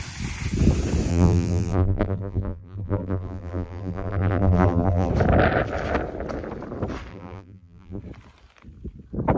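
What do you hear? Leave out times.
Wind buffeting the microphone.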